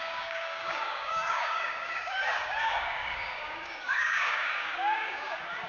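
Sounds of an indoor volleyball rally on a hardwood court: sneakers squeaking briefly on the floor and the ball being played. A short louder burst comes about four seconds in.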